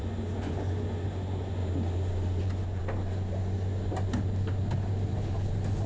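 Tram running along the track, heard from inside the car: a steady low hum of the motors and wheels, growing slightly louder, with a few faint clicks scattered through it.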